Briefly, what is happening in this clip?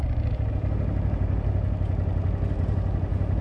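CFMoto CForce 1000 ATV's V-twin engine running at a steady, modest throttle.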